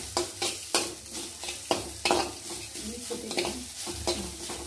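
Metal spatula scraping and tapping around a metal kadai about twice a second, over a steady sizzle of grated coconut, urad dal and curry leaves frying in coconut oil as the coconut is roasted.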